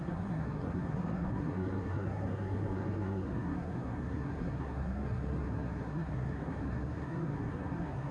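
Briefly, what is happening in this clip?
City bus engine and drivetrain running steadily, heard from inside the passenger cabin while the bus drives along.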